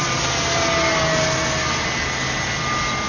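Thin distant whine of a Durafly Spitfire foam RC model's electric motor and propeller flying at full power, steady in level and shifting slightly in pitch.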